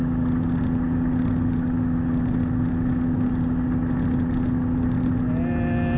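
Off-road vehicle's engine running at a steady pitch while travelling along the trail. About five seconds in, a higher steady tone briefly joins it.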